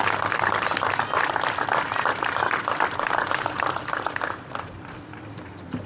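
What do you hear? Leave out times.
Audience applauding.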